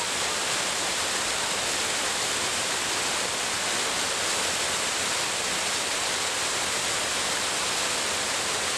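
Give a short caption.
Water rushing steadily over the tiered limestone cascades of a waterfall, an even, unbroken sound of falling water.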